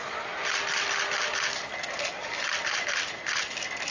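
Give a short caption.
Kawada HRP-4 humanoid robot's electric joint actuators whirring and rasping in short bursts as it raises its arms out to the sides.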